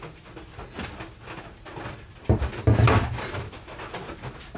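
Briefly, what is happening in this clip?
Wooden boards and a steel carpenter's square being handled and set down on a wooden work surface, giving a few scattered knocks and clatters.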